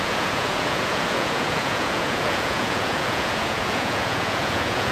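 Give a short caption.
Fast floodwater rushing and churning past a concrete wall, a steady roar of water.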